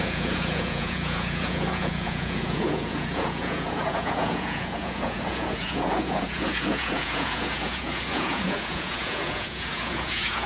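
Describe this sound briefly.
High-pressure washer wand blasting water onto a semi-truck tractor's cab and drive tyres: a loud, steady hiss of the jet hitting metal and rubber, over a steady low hum.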